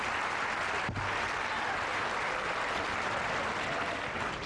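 Stadium crowd applauding a service ace, steady clapping that begins to die away near the end.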